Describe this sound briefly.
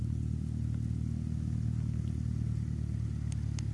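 An engine idling steadily with a low drone.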